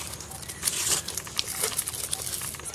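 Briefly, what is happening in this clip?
Foil and paper wrappers crinkling, with scattered sharp clicks and snaps as KitKat chocolate bars are unwrapped and handled.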